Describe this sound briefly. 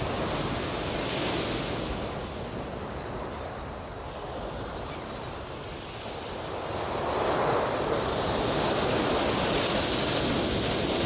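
Ocean waves.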